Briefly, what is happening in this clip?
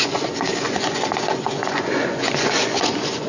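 Stapled paper envelope handled and picked at by fingers: light paper rustling with a scatter of small clicks and taps.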